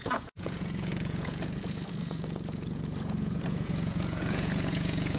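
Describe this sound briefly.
A few knocks and rustles.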